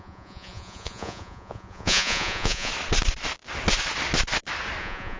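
Small firecrackers exploding: a quick run of several sharp, loud bangs over about three seconds, starting about one and a half seconds in.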